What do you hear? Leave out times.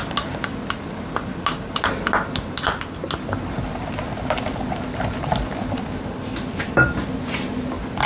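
Silicone-coated balloon whisk stirring thick cheesecake batter in a glass bowl: scattered soft clicks of the wires against the glass.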